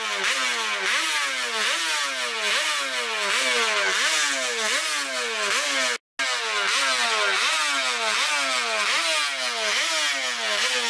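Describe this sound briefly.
Classic racing motorcycle engine being blipped over and over.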